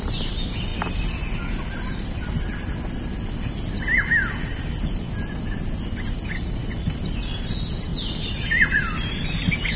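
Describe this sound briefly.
Birds calling.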